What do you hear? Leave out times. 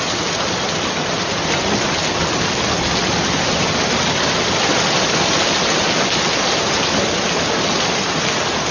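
A steady downpour of rain, an even hiss of many drops, with a few louder individual splashes here and there.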